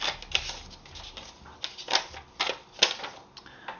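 A folded sheet of paper being unfolded and handled, with a string of irregular crackles and ticks that die away near the end.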